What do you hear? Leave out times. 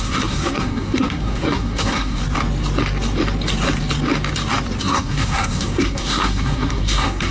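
Close-up crunching of refrozen freezer frost being bitten and chewed: dense, irregular crackling crunches throughout.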